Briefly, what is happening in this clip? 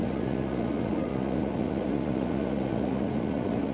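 Cabin noise of a Boeing 737 climbing after takeoff: the turbofan engines and the air rushing past make a steady, loud rush, with a few steady hums.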